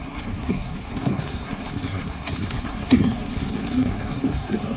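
Wooden spoon stirring pork pieces in a thin tomato sauce in a pan: a soft, steady sloshing of liquid with a few faint ticks.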